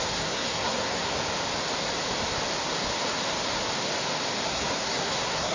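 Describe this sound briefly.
Water pouring over an old mill dam spillway: a steady, unbroken rushing that does not change.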